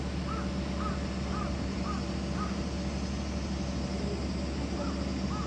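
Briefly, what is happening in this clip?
A crow cawing in two quick runs of about five short caws each.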